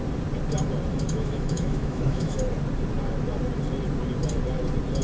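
Scattered computer clicks, about seven in all, some in quick pairs, over a low steady hum.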